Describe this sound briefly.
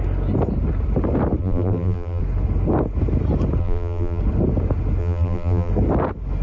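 Strong wind buffeting the microphone on an open boat at sea.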